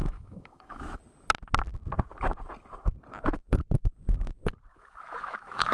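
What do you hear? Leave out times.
Camera plunged in lake water: irregular muffled knocks, thuds and gurgles as water moves over the submerged microphone.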